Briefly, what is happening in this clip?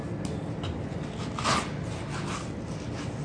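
Knife sliding along the skin of a large olive flounder fillet as it is skinned on a plastic cutting board, with three short rasping strokes.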